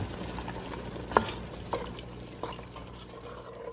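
A chunky beef, cabbage and bean stew being stirred with a silicone spatula in a stainless steel pot, over a faint steady sizzle from the pot. A few light clicks of the spatula against the pot come through in the middle.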